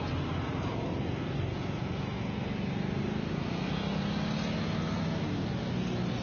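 Small petrol engines of a motorcycle and a children's mini quad bike running close by in road traffic, steady, with the engine note wavering slightly in pitch partway through.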